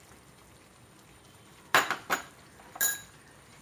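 Three sharp clinks of a small ceramic plate knocking against the frying pan about two seconds in, the last one ringing briefly.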